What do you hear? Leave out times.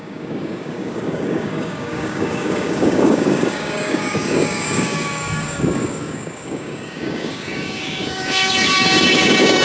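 Electric RC airplanes' motors and propellers whining in flight, with two louder passes overhead.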